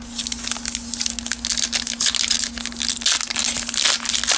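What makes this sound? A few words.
card pack wrapper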